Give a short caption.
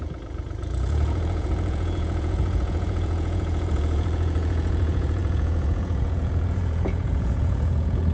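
Bobcat E35 mini excavator's diesel engine idling steadily.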